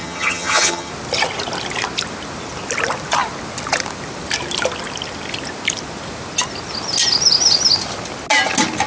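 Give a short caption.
Lake water splashing and gurgling in irregular bursts as a small cooking pot is dipped and filled at the shoreline.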